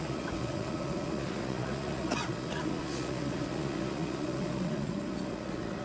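Steady, loud engine drone of aircraft and ground vehicles at an airport stand, a low rumble with a faint steady whine, and a few brief rattling clicks about two and a half seconds in.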